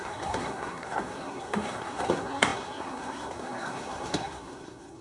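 A ladle stirring a thick stew in a metal pot: liquid sloshing, with several light knocks of the ladle against the pot.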